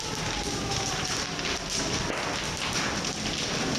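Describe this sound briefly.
Wooden houses burning fiercely: a loud, steady crackling and rushing of the fire, thick with small pops and snaps.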